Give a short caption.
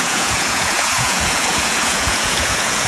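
Small rocky stream running in a little cascade: a steady, even rush of water, with a few short low bumps on the microphone.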